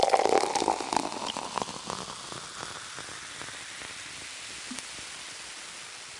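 Crackling, rain-like noise, loudest at the start with dense crackles, thinning over a few seconds into a steady hiss that slowly fades.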